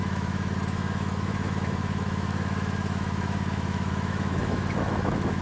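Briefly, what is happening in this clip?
Tractor engine running steadily while the tractor drives along, with a thin steady whine over the engine's low drone.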